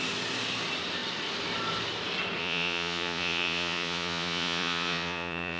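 Small toy remote-control car running across carpet, its little electric motor and gears whirring steadily.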